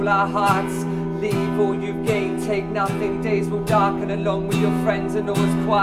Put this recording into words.
A Band of Buriers / Happening N°1 / part 1